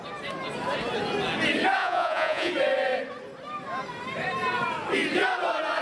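A crowd of marching carnival orange throwers shouting and chanting together, with loud drawn-out shouts about one and a half seconds in and again near the end.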